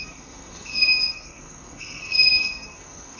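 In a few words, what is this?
whistle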